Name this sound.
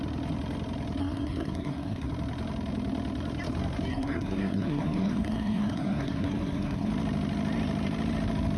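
boat engine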